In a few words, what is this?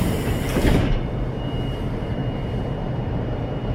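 train door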